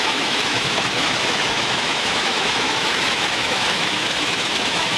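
Model trains running on a model railway layout, giving a steady, even whir of small motors and wheels on the track.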